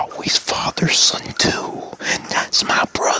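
A man's voice whispering and speaking in short broken phrases, the words not clear enough to make out.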